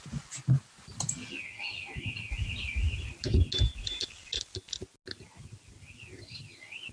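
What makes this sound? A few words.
mouse click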